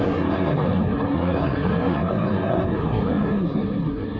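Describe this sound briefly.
Heavy diesel engines of asphalt-paving machinery, a paver and road rollers, running with a steady drone.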